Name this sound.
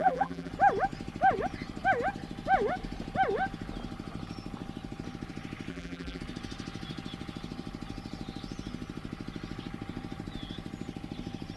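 animal call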